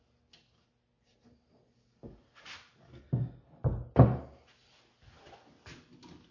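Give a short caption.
Metal bar clamps and a wooden shovel handle being handled on a wooden workbench while the epoxy-filled handle is clamped up: light clicks.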